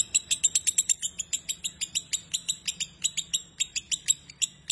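Lovebird singing its 'ngekek': an unbroken run of sharp, shrill chattering calls at about ten a second.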